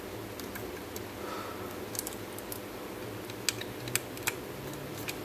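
Precision screwdriver clicking faintly against tiny screws as they are driven into a robot's plastic servo housing, with a few sharp ticks about three and a half to four and a half seconds in.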